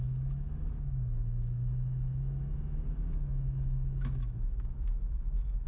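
Car interior noise while driving: a steady low engine drone with road noise, heard from inside the cabin. A brief sharper sound cuts in about four seconds in.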